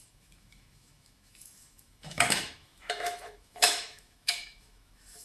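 Pressure-washer quick-release fittings being handled and fitted together: about four sharp clicks and clacks in the second half, the first the loudest.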